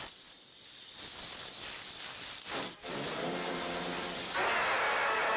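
A person hissing a long drawn-out "ffff", then about three seconds in breaking into a loud yell held at one pitch that gets louder near the end: the "FFFFUUUU" rage-face scream.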